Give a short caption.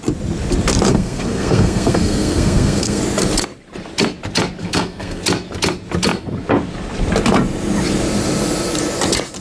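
Pneumatic framing nailer driving nails into 2x4 framing lumber: sharp shots, many in quick clusters, over a steady low hum.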